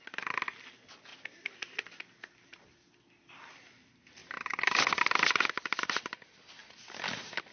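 Handling noise from a phone held in the hand: scattered clicks, then a burst of rapid rustling and clicking lasting about a second and a half, about halfway through, as fingers rub over the microphone, and a shorter scrape near the end.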